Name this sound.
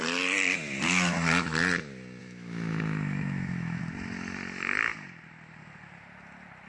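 dirt bike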